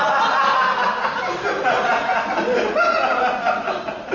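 A person's voice making loud, drawn-out wordless vocal sounds.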